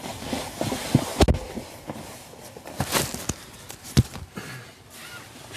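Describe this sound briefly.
Handling noise inside a parked car's cabin: scattered knocks, clicks and rustling as the driver shifts in his seat and handles things.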